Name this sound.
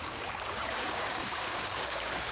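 waves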